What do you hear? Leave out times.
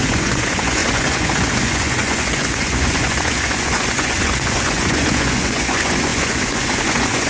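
Heavy downpour: rain falling in a steady, even hiss.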